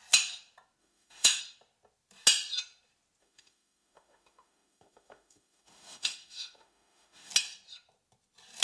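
A chef's knife chopping carrot pieces, the blade striking a hard cutting board. Three chops about a second apart, a pause of about three seconds, then three more.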